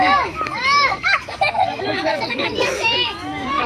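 A group of young children playing together, squealing and shouting excitedly in high, overlapping voices.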